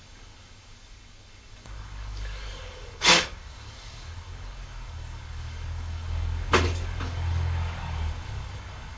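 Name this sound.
bicycle repair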